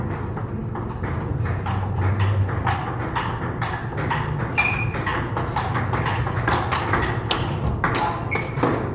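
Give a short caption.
Table-tennis rally: a celluloid or plastic ball clicking back and forth off the rubber bats and the table, many quick sharp knocks one after another.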